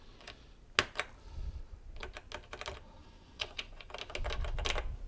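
Typing on the keyboard of a Radio Shack TRS-80 Model 100 portable computer: a few separate key clicks, then a quicker, irregular run of keystrokes from about one and a half seconds in. The keys are being tested just after the T key's switch was repaired.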